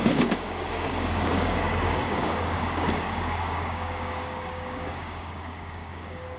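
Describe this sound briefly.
Prambanan Ekspres multiple-unit train passing close at speed.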